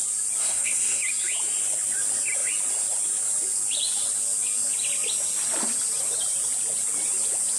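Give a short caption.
Jungle river ambience: a steady high-pitched insect drone with birds chirping and calling at irregular intervals over water babbling in a stream.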